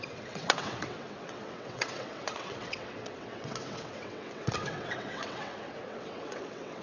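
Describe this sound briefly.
Badminton rally in a large hall.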